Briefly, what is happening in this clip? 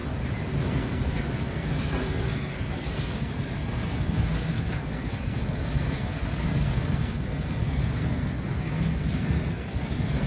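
Covered freight wagons of a goods train rolling past fast and close: a steady, loud rumble of steel wheels on rail, with thin high wheel squeals coming and going.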